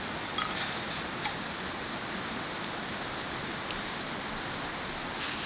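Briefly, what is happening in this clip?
Strips of rib meat sizzling on a grill pan over a portable butane stove.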